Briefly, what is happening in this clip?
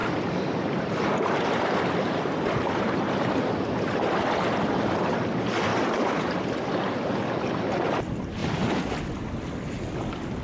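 Wind gusting on the microphone.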